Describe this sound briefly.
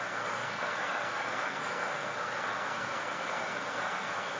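Air-mix lottery ball machine running.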